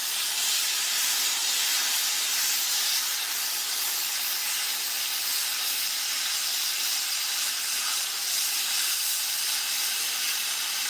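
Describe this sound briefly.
Air plasma cutter cutting metal.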